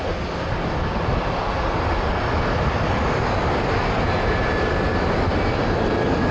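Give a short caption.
Jet airliner engines at takeoff thrust, a Lufthansa Cargo MD-11 on its takeoff roll: a deep, steady rumble that grows louder throughout.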